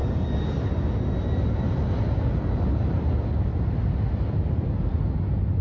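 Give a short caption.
Airbus A300's Pratt & Whitney PW4158 turbofan engines whining steadily at low thrust.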